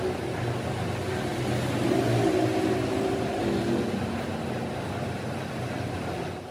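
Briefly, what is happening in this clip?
Heavy machine-shop machinery, likely a metal lathe, running steadily with a low mechanical hum.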